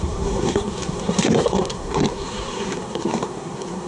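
Tackle and a plastic tackle box being handled in a gear bag: a few sharp plastic clacks and knocks, loudest about one and a half seconds in, then only quiet rustling.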